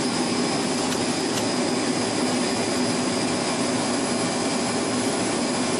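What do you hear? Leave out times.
Steady running noise of a ⌀70 LDPE blown film extruder line in production, with a thin, high, steady whine over it.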